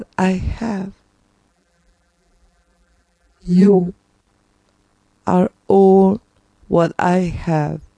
Speech > Solo speech
Vocal - I Thank You For Being You
For free. Thank you very much for YOUR attention.
american, english, female, speak, talk, vocal, voice